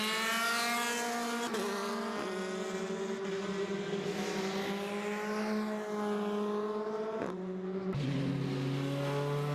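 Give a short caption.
Racing car engines at full throttle as cars come by on the track, the engine note climbing and falling as they accelerate through the gears, with the sound changing abruptly a few times from one car's pass to the next.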